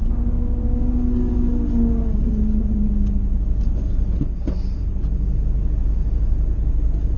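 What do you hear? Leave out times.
Vauxhall VX220 Turbo's turbocharged four-cylinder engine idling, heard from inside the cabin.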